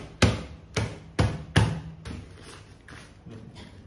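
Sharp knocks and thumps as a loaded hiking backpack is pressed down and shifted by hand: about five in the first two seconds, then quieter handling.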